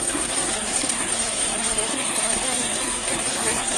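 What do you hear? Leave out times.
Helicopter hovering low overhead, its rotor and engines running with a loud, steady, unbroken noise.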